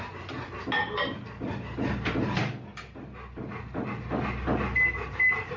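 Samsung microwave oven: handling clatter as a cup goes in, the door shut with a sharp clunk a bit under two and a half seconds in, then three short beeps from its keypad near the end as the cooking time is set.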